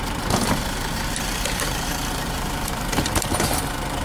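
Steady low rumble of a car heard from inside the cabin, with a few light clicks.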